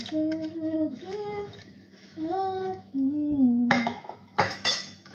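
A woman singing a slow tune in long held notes. From about three and a half seconds in, kitchen utensils and dishes clatter with sharp clinks.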